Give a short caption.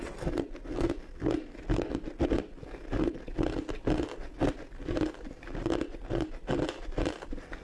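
Hard frozen ice bitten and chewed close to the microphone.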